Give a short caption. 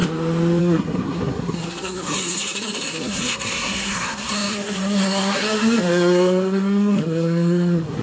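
Two Škoda Fabia rally cars, one after the other, accelerating hard through a chicane. Each engine goes through quick gear changes, heard as sudden steps in pitch.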